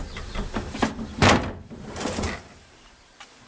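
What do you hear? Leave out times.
Plastic wheelie bin being moved and handled: a low rumble of its wheels rolling over paving, with several sharp knocks and thumps of the plastic body and lid.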